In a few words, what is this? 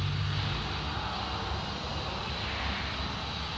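hum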